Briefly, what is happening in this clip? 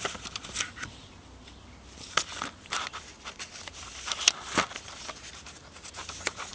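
Handling noise from unpacking a boxed radio: scattered light crinkles, rustles and taps of bubble wrap, a paper manual and a cardboard box.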